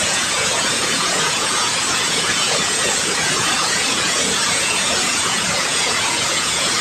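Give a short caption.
Steady rush of water pouring down a concrete dam spillway into the river, an even noise that does not change.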